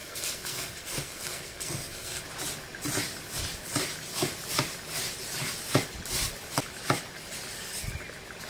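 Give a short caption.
Pouring and trickling in the kitchen.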